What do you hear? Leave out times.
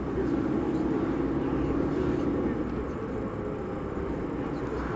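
Car engine and tyre noise heard from inside the cabin as the car speeds up in city traffic.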